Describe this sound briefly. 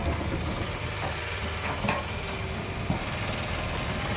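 Crawler dozer with a root rake working brush: its diesel engine runs steadily while the tracks clank and brush cracks, with a few sharp cracks and knocks along the way.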